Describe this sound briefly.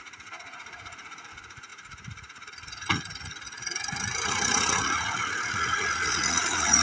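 Farm tractor's engine running as its front-end loader works.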